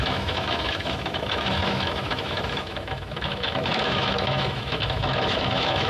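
Rain pattering on the glass of a roof skylight, a dense run of small taps that grows heavier about three and a half seconds in.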